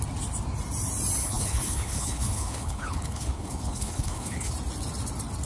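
Canada goose goslings peeping faintly, a few short rising chirps, over a steady low rumble.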